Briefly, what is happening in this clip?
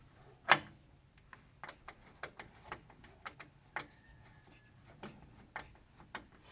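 Irregular light clicks and ticks of a Torx screwdriver working screws out of a plastic underbody cover.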